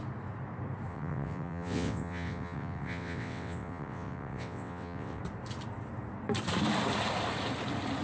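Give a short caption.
Cooked corn and its soaking liquid poured from a stockpot into a plastic bucket.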